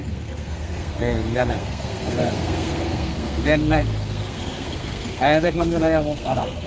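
A man speaking in short broken phrases, with pauses between them. A vehicle's engine, an ambulance driving close by, rumbles past about three and a half seconds in.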